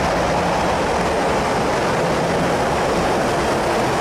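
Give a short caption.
Steady, loud running noise of a frozen french fries production line: an even wash of machine and fan noise with a faint low hum, unchanging throughout.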